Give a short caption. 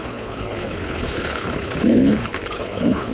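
Two-stroke dirt bike engine of a 2018 GasGas 250XC being ridden on trail.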